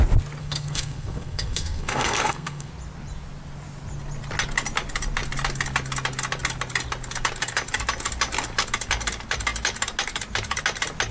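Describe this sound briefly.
Hydraulic trolley jack being worked under a car to let it down off its jack stand: a long run of sharp metallic clicks and rattles.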